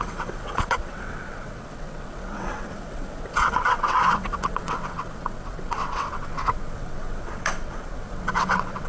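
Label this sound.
camera handling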